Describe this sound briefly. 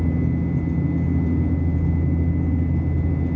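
Steady airliner cabin noise from jet engines in flight: a loud, even hum with a thin, steady high whine on top.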